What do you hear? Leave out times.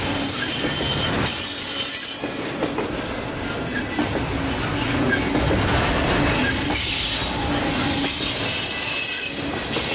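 Double-stack intermodal well cars rolling past at speed: a steady rumble of steel wheels on rail, with high-pitched wheel squeal and some clatter of wheels over rail joints.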